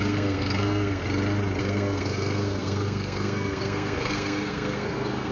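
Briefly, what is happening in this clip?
Walk-behind gas lawn mower engine running at a steady speed while cutting grass.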